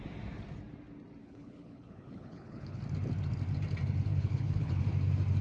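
Wind and road noise from a moving car. About three seconds in, the low, steady exhaust rumble of a classic pickup truck swells up loud as the car draws alongside it.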